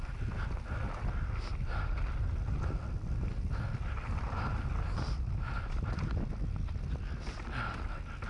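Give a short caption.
Mountain bike riding a rough downhill trail at speed: wind buffets the microphone, and the tyres and frame clatter over dirt and rock with frequent knocks and rattles.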